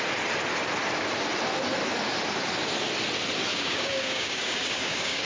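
Steady rushing noise of a large waterfall, Tinuy-an Falls, heard from close by, with faint voices under it.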